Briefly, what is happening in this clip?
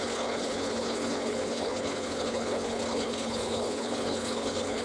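Portable bandsaw mill's small petrol engine running at steady speed under load while the band blade saws lengthwise through a green ironbark log. An even, unbroken drone.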